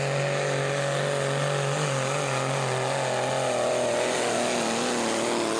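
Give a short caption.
Semi truck's diesel engine pulling a weight sled under full load.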